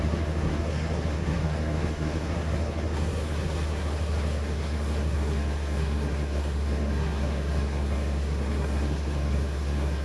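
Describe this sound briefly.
Large sawmill band saw running with a steady, loud low drone.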